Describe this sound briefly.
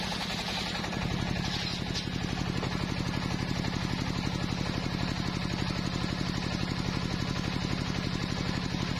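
Homemade engine-driven circular sawmill ripping a trembesi (rain tree) log: a steady engine drone under the high whine of the blade cutting wood.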